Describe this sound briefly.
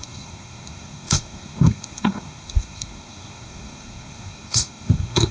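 Lego plastic parts clicking and tapping as tyred wheels are handled and snapped onto a small car's chassis: a handful of sharp clicks.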